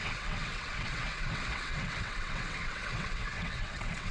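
Ocean surf washing over jetty rocks, a steady rushing wash of water.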